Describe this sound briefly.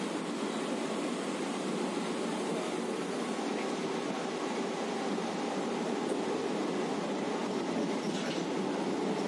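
Electric suburban local train running along the line, heard from on board: a steady noise of wheels on the rails, with a few faint clicks from the track.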